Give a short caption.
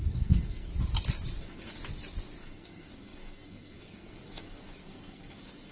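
A person eating by hand close to the microphone.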